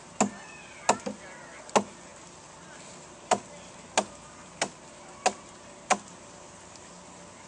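Hatchet chopping into the log being hollowed out into a dugout canoe hull: eight sharp blows, three in quick succession, a pause of about a second and a half, then five more at a steady pace about two-thirds of a second apart, stopping well before the end.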